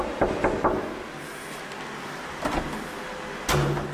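Knocking on a door: a quick run of about five knocks in the first second, then two more single thumps, the last and loudest near the end.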